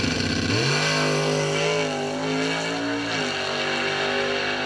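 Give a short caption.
Drag cars' engines revving in stages.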